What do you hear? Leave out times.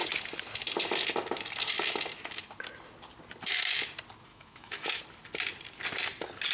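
Golden retriever puppy eating dry kibble out of a plastic slow-feeder bowl: irregular crunching and the clicking of kibble pieces knocked about against the plastic ridges, with a few louder bursts.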